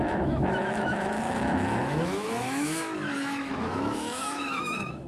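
Ford Mustang doing donuts: tires screeching on the pavement while the engine revs rise and fall several times, the noise easing off just before the end.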